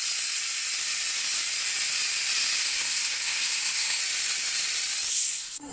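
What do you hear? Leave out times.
Electric angle grinder with a cutting disc slicing through a hardened steel bearing ring.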